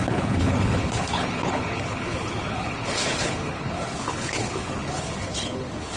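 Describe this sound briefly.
Butcher's cleaver chopping goat meat and bone on a wooden log block.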